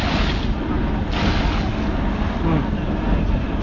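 Fishing boat's engine running steadily with wind on the microphone, and two short bursts of rushing hiss in the first two seconds.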